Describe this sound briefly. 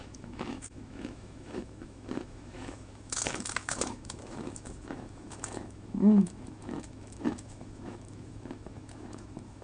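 Crunching and chewing of chalky cornstarch chunks.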